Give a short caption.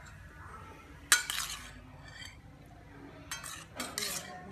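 Kitchen utensils and dishes clinking: about ten sharp, irregularly spaced clinks of metal against bowls or plates, some ringing briefly, as food is handled and mixed.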